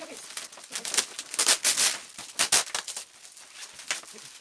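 Plastic bubble-wrap packaging rustling and crinkling in the hands as parcels are unwrapped, in irregular bursts of sharp crackles, densest about two seconds in.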